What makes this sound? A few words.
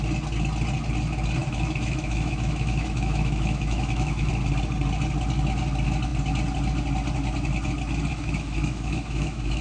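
car engine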